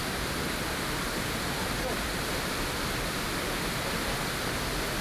十分瀑布, Pingxi District, New Taipei City - Waterfall
New Taipei City, Taiwan, November 2012